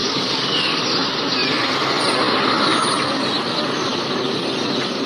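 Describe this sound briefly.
Outdoor ambience.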